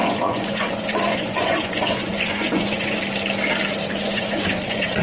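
Dried red chillies, bay leaves and panch phoron sizzling in hot oil in a karai: a steady hiss with a few light clicks of a metal spatula against the pan, the loudest near the end.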